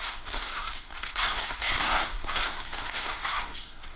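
Plastic wrapper of a trading card pack crinkling and crackling as it is torn open and crumpled in the hands, in a run of bursts that is loudest about two seconds in.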